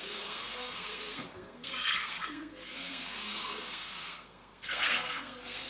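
Kitchen tap running in a steady hiss of water that stops twice for a moment and starts again, with a brief louder splash just after each restart.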